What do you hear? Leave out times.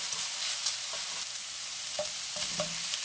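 Thin-sliced beef sizzling steadily as it is stir-fried in a hot stainless steel frying pan, with light clicks of wooden chopsticks against the pan.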